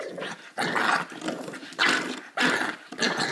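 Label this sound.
dog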